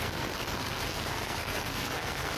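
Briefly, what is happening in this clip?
Heavy rain falling on flooded streets, a loud, steady, dense hiss.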